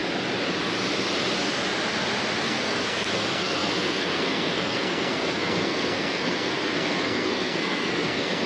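Water pouring over a low concrete river dam: a steady, even rush of falling water.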